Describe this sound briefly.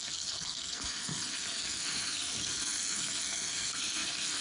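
Venison neck and shank pieces searing in hot olive oil in a stainless steel stockpot, sizzling steadily as they brown to form a crust.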